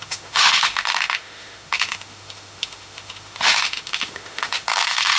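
Loose pearl beads clicking and rattling against each other in a tray as a hand stirs and picks through them, in about five short bouts of clicking.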